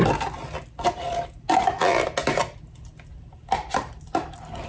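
A utensil scraping and knocking against a mixing bowl as pumpkin puree is spooned in: a handful of irregular clinks and scrapes, some with a short ring.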